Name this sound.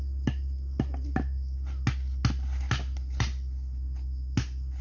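wood chopping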